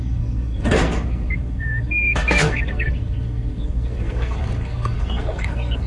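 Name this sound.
model parts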